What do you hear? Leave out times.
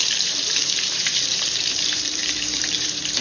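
Hot oil sizzling steadily as prawn-masala-coated egg balls deep-fry in a pan, with a few light clicks as a spoon turns them.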